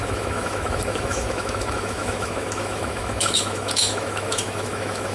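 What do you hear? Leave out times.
Mutton and its released juices boiling hard in an open pressure cooker on an induction cooktop at full heat, the water being boiled off to thicken the gravy. A steady bubbling over a low hum, with four sharp pops of spattering.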